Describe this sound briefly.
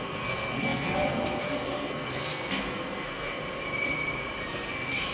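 LPG cylinder filling-line conveyor running, with steady rolling and clattering of the steel cylinders on the rollers and a high squeal that comes and goes.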